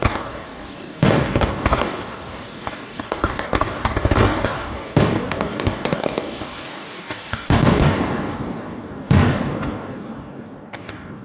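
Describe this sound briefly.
Aerial fireworks display: shells bursting in a run of sharp bangs and crackling, the louder reports trailing off in an echo.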